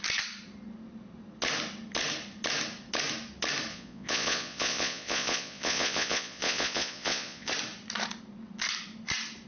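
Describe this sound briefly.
Custom Tokyo Marui Glock 17 gas blowback airsoft pistol with an aluminum slide firing, each shot a sharp crack of gas release and slide cycling. Three quick shots come first.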